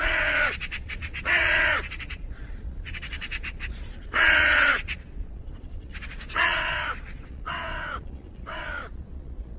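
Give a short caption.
Common raven calling.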